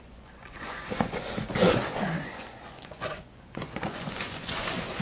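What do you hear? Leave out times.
A cardboard box being opened and a fabric-covered ankle weight pulled out of it: flaps scraping and packaging rustling in uneven bouts.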